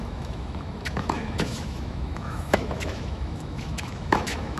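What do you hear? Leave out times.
Tennis rally on a hard court.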